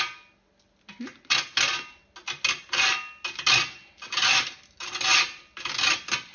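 A piece of dry toast being grated by hand on a stainless-steel box grater, a series of short rasping strokes about one and a half to two a second, the metal grater rattling lightly on a metal tray.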